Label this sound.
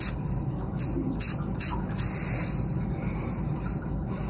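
marker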